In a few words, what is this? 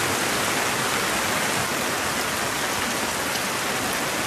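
rain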